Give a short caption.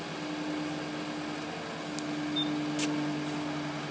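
Mobile crane's engine running under load while lifting a sailboat.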